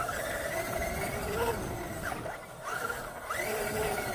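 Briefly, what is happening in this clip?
Traxxas Unlimited Desert Racer RC truck's brushless electric motor and geared drivetrain whining from on board, the pitch sweeping up and down with the throttle.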